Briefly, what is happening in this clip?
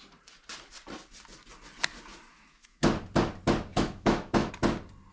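Hammer blows on wood.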